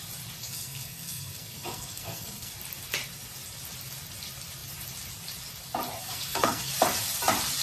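Gooseberry pieces and mustard seeds frying in gingelly oil in a pan: a faint steady sizzle. About two-thirds of the way in, a wooden spatula starts stirring them, with quick scraping strokes against the pan and a louder sizzle.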